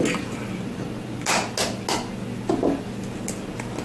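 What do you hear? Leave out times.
Eggs being cracked into a glass bowl: short sharp taps and shell crackles.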